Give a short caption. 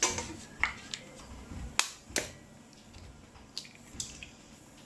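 Eggs being cracked and broken open into a stainless steel bowl: a scattered series of sharp taps and cracks.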